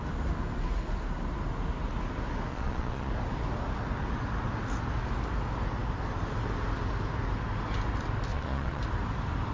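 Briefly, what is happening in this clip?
Street traffic noise: a steady rumble of passing road vehicles.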